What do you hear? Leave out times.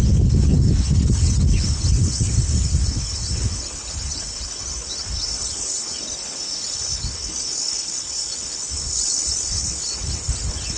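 Steady, high-pitched chorus of insects in the bush.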